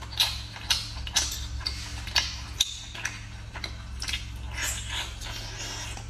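Close-miked chewing and mouth smacking on the meat of a large sea snail: an irregular run of short wet clicks and squelches, about two a second, over a steady low hum.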